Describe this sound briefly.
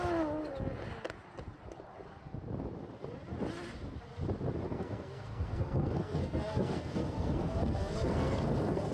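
Nissan S13 drift car engines revving hard, the pitch rising and falling over and over as the throttle is worked through the slides, with tyre squeal.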